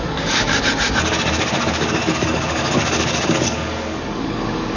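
Silicon carbide sandpaper rubbed by hand over a plastic car bumper: rapid scratchy strokes for about three seconds, stopping near the end, sanding the surface to prepare it for plastic welding.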